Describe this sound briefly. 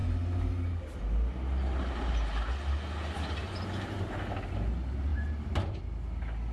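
Heavy diesel engines of dump trucks and a wheel loader running, revving up and easing off again and again, with a few sharp knocks along the way.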